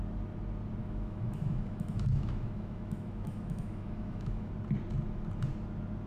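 Scattered clicks of a computer mouse and keyboard, starting about one and a half seconds in, with one louder knock midway, over a low steady hum.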